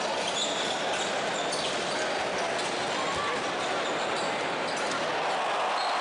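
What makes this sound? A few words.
basketball crowd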